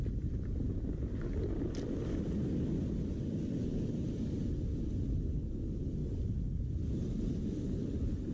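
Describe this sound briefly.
Loud, steady low rumble of wind buffeting the microphone mixed with surf breaking and washing over a pebble beach.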